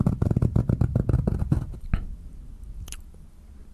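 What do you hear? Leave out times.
Close-miked ASMR mouth sounds made right against a Blue Snowball Ice USB microphone and heard raw: many small wet clicks and smacks over a low rumble.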